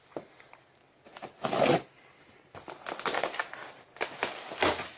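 Cardboard shipping box being handled and cut open: scattered scraping and rustling of cardboard, with a sharp knock near the end.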